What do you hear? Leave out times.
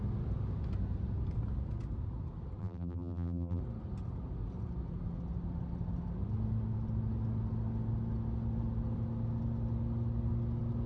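Inside a car's cabin at speed: the engine drones steadily over loud tyre and wind roar.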